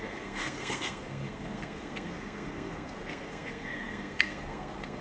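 Close-up chewing and mouth sounds of someone eating, with a single sharp click about four seconds in, over a low steady hum.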